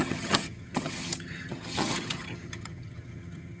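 Soft rustling and a few light taps from handling cardboard boxes of vintage Christmas light strings and their bulbs. A steady low hum runs underneath.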